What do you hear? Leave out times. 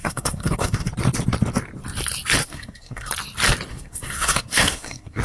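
Rubber gloves slick with a greasy coating, squelching and crackling as the gloved fingers rub and flex close to the microphone: a dense, irregular run of small wet crackles.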